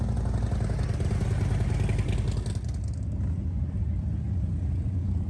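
Harley-Davidson touring motorcycle's V-twin engine running as the bike rides by, with a pulsing low rumble. About three seconds in the sound turns duller and the hiss drops away, while a steady low engine rumble goes on.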